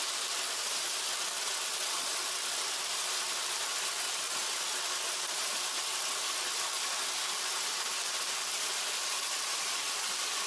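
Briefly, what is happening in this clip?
Rice combine harvester running steadily as it cuts the crop: a continuous even machine noise with a faint steady hum under it.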